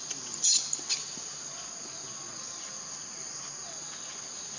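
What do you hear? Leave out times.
A steady, high-pitched drone of insects, with short, sharp, high calls breaking in now and then, loudest in two clusters.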